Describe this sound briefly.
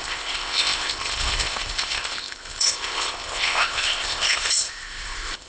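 Crayfish shells clicking and clinking as live crayfish are handled and dropped into a large pot of cooking liquid, over a steady hiss.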